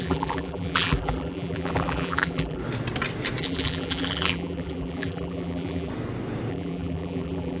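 Light clicks and scratches of hands working over a plate of raw whole trout and small seasoning containers, in a quick irregular run that stops about four and a half seconds in. A steady low hum runs underneath.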